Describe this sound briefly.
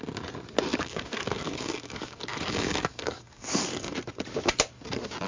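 A tight cardboard slipcover being worked off a large box: cardboard scraping and rubbing against cardboard, with short knocks and taps as the box shifts.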